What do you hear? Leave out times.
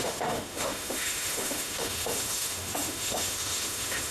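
Flat metal spatula scraping and stirring a spiced mashed-potato filling in a metal kadai over a gas flame, with a light sizzle of frying underneath. Irregular scrapes and knocks against the pan.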